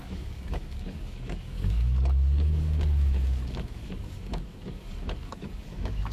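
Road and engine noise heard from inside a moving car, a steady low rumble that swells louder about two seconds in and eases off again before four seconds. Faint scattered light ticks sit over it.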